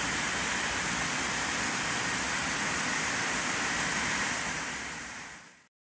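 Steady rushing background noise that fades out near the end and gives way to silence.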